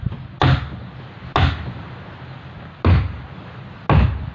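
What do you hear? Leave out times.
Wooden mallet striking the wooden gunwale of a plywood fishing boat.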